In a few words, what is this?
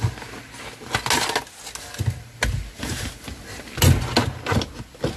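steering column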